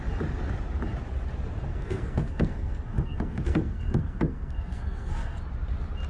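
Steady low rumble of a vehicle engine running, with scattered clicks and knocks and a short rushing noise near the end.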